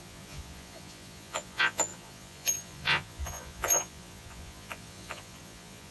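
Handling noise: a quick string of small clicks and light taps as wired earbuds and their cable are fitted into the mouth of a small glass bottle, most of them about one and a half to four seconds in, with a few fainter ones after.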